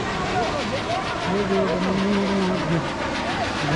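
Firework fountains spraying sparks, making a dense, continuous hissing crackle, with people shouting over it; one voice holds a long call in the middle.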